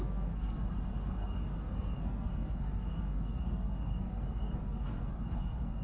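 Cabin sound inside an electric suburban passenger train under way: a steady low rumble of the carriage running on the rails. A faint high tone pulses over it about two to three times a second.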